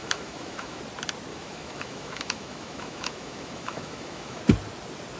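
Scattered light clicks and ticks from hands handling craft materials on a tabletop, with one dull thump about four and a half seconds in.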